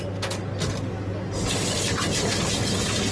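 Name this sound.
water tap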